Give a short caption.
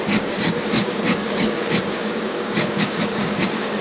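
Honeybees humming steadily over an open hive.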